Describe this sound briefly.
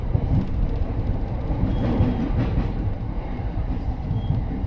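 Running noise inside a moving Yokosuka Line commuter train: a steady low rumble of wheels on rail, with a few sharp clicks scattered through.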